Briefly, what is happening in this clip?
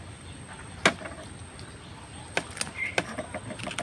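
Scattered light clicks and knocks from a bamboo fishing rod and hands being handled in a wooden boat, over a faint outdoor background.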